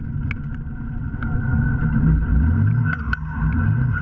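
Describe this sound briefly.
Lexus GS300 drift car's 3.0-litre straight-six engine revving up and down repeatedly under hard driving, heard from inside the stripped-out cabin.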